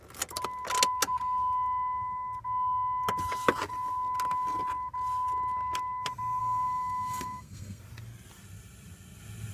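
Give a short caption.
Keys jangling and scattered clicks and knocks as the Jeep is entered.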